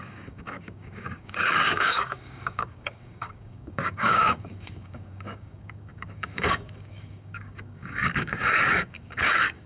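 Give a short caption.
A kitchen knife punching into and prying open the lid of a tin can.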